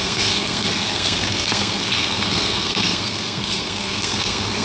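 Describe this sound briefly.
Bamboo shoots and pork sizzling as they sauté in a wok, stirred with a wooden spatula that taps and scrapes the pan now and then.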